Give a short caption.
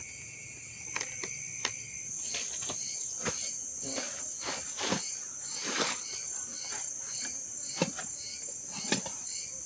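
Forest insects chirring steadily and high, with scattered sharp clicks and light knocks.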